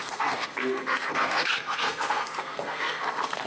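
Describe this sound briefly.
A young Boxer mix dog panting while running and playing.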